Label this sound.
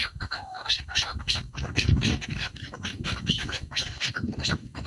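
bird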